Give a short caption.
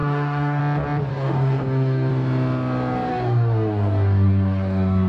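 Yamaha T-Max 500 scooter's parallel-twin engine, fitted with an opened-up exhaust and a modified transmission, running hard on a chassis dyno during a power run.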